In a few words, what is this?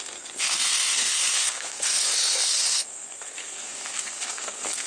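aerosol spray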